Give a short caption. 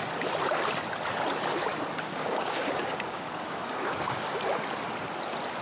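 Steady rush of flowing river water.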